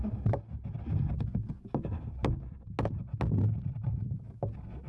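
Drawing on paper on a tabletop: a run of sharp, irregular taps and knocks of pens on the paper and table, over a low rumble.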